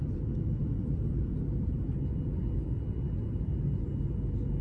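Steady low roar of an airliner's passenger cabin on its landing approach: engine and airflow noise heard from inside, with a faint steady hum on top.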